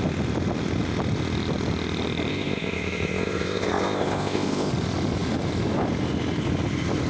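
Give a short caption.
Hazara Express passenger train running along the track.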